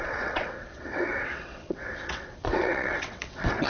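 A man breathing hard, with long effortful breaths in and out while straining on push-up bars, and a few light knocks.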